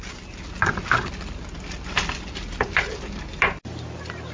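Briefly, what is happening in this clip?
Hard plastic triangle rice-ball mold clicking and knocking as it is lifted apart and handled on a wooden cutting board.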